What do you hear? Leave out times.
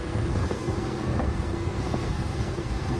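Outboard motor running steadily at high speed, with wind buffeting the microphone and the wake rushing behind the boat.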